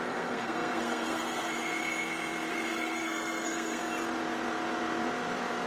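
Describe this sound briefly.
Hammer N4400 band saw running steadily while the automated Accu-Slice feed slices thin discs off a segmented cylinder.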